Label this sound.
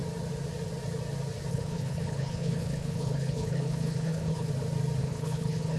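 engine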